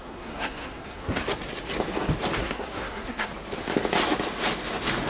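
Scattered light clicks and knocks from engine parts being handled at the bench around a diesel cylinder head.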